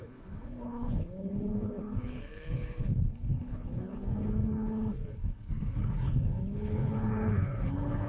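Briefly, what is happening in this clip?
A herd of beef cows and calves mooing and bawling, many calls overlapping at once over a low rumble.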